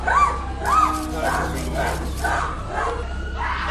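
A woman wailing in short, repeated rising-and-falling cries, about two a second, growing fainter after the first couple of seconds: an emotional breakdown, crying and screaming, on hearing a life sentence.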